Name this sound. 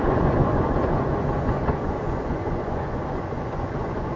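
snowmobile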